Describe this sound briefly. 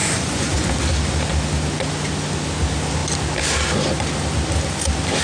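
Light, irregular clicks and taps of fine tweezers and tiny plastic model aircraft being handled and set down.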